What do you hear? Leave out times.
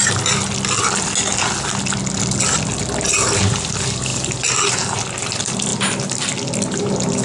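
Jackfruit curry bubbling and sizzling in a metal karahi over a steady low hum. A metal spoon scrapes and knocks against the pan a dozen or so times as the curry is stirred.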